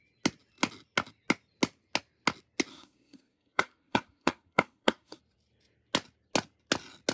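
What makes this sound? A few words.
knife chopping wood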